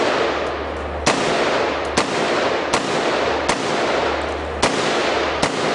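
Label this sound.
rifle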